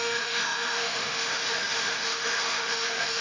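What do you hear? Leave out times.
Oscillating multi-tool switched on.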